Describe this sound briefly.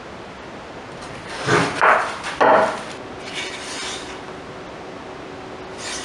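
Plywood parts being handled on a plywood board: a few sharp wooden knocks as pieces are set down, two close together early and one more later, with short scraping slides between them.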